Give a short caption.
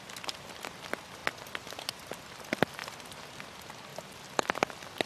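Rain falling steadily, an even hiss with many irregular drops tapping sharply on a surface.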